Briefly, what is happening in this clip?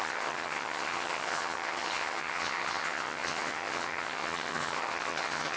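A congregation applauding.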